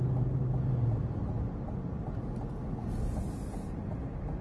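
Steady low road and engine rumble inside a car cruising on a highway. A low hum fades out about a second in, and a brief high hiss comes about three seconds in.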